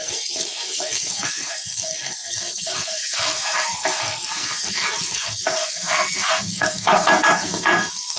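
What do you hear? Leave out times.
Butter sizzling in a hot pan, the hiss growing steadily louder as the pan heats.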